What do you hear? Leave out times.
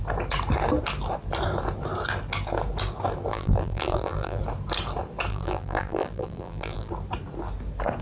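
A person chewing and biting crunchy food close to the microphone.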